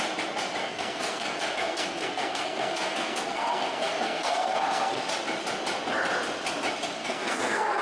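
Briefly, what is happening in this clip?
Matterhorn Bobsleds roller coaster car running along its steel track: a continuous rushing clatter of wheels on rail.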